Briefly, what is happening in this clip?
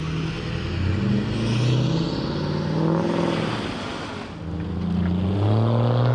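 Pickup truck engines accelerating through the gears, the pitch rising again and again and dropping back at each shift.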